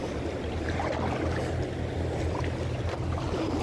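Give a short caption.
Small creek running over stones, a steady wash of water, with irregular rustling and handling noise from a handheld camera being moved about.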